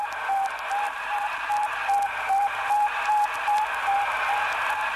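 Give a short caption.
Sputnik 1's radio beacon heard over a shortwave receiver.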